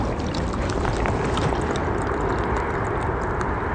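Small clicks and taps from a vacuum flask being handled, its stopper being turned, over a steady low background noise.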